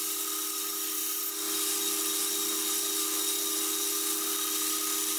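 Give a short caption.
A power tool running steadily with a hiss and a whine.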